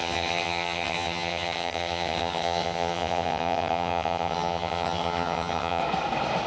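Radio-controlled MAN race truck model driving: a steady mechanical rumble that swells and eases, over a constant background hum.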